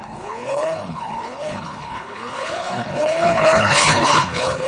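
Lamborghini Aventador's V12 revving while its tyres squeal as the car spins donuts. The squeal wavers up and down in pitch and is loudest about four seconds in.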